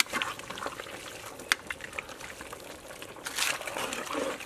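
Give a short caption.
Metal ladle stirring vegetables in a pot of hot soup, with a few bouts of scraping and sloshing and some sharp clicks.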